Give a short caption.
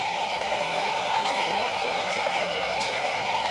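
Sound-fitted model Hymek diesel locomotive running on the layout, its decoder playing a steady diesel engine sound through the loco's small speaker.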